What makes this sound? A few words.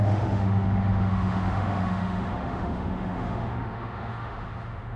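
dog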